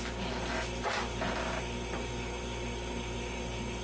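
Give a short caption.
Steady electrical mains hum from powered-up bench test equipment.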